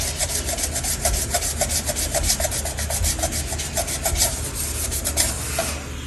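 A small pad rubbed in quick back-and-forth scrubbing strokes, several a second, over a stainless steel gas-burner plate to clean off grime. The rubbing stops about five and a half seconds in, and a soft knock follows near the end.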